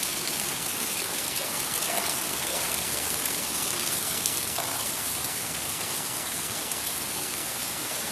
Lake Shore East Park East Water Garden In between Fountains
Recorded on a zoom H4N. This is the sound when standing in between the fountains on the quieter East Water Gardens part, walking around the fountain near the end.